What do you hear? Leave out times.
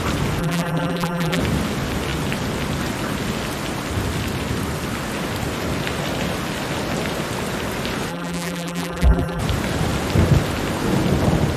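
Steady rain with thunder rolling several times.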